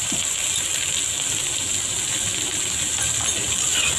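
Eggplant cubes frying in hot mustard oil in a metal kadai: a steady sizzle with scattered light clicks and taps of a metal spatula against the pan.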